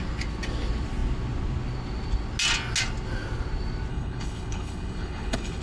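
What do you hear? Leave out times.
Bicycle tire being worked onto its metal rim by hand and with a hand tool.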